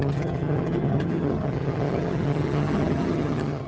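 Range Rover Sport's supercharged V8 accelerating, heard from inside the cabin: the engine note climbs, drops with a gear change about one and a half seconds in, climbs again, then fades out near the end.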